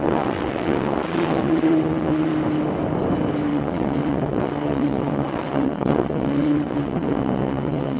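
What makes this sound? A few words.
RC airplane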